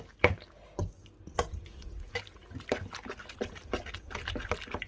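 Metal spoon tossing sliced red onion, chili and lime in a wet dressing in a stainless steel bowl: irregular clinks of the spoon against the bowl with wet squelching and dripping.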